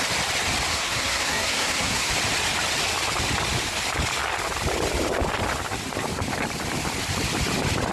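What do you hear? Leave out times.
Heavy storm surf breaking against a rocky sea wall, with wind gusting on the microphone.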